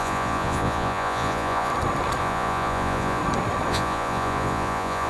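Steady wind rush on the microphone and tyre-on-road noise from a cross bike being ridden along a paved road, with a few faint ticks.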